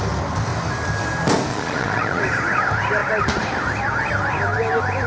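A firework shell goes off with a sharp bang about one and a half seconds in, and a fainter bang follows about two seconds later. Right after the first bang a car alarm starts wailing, its pitch sweeping up and down about three times a second.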